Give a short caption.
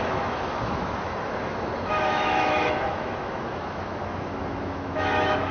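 Train horn sounding the grade-crossing signal from an approaching train.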